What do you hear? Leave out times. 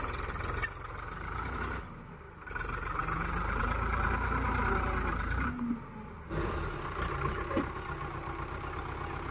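Farm tractor's diesel engine running steadily under load while hauling a loaded tipping trailer.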